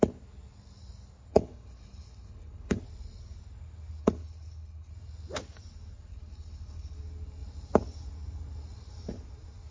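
Golf iron swung hard and repeatedly through the air, each downswing giving a short, sharp whip about every second and a half, eight times with one longer pause. The whip is the sign of a fast, freely swinging club.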